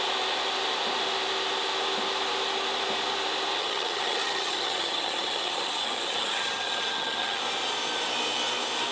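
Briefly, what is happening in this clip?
Portable jobsite table saw running and ripping a 2x10 board lengthwise into 3-inch strips: a steady, loud motor whine with the blade cutting through the wood.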